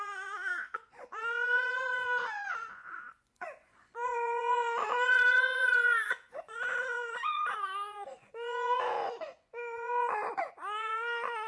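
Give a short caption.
Infant crying.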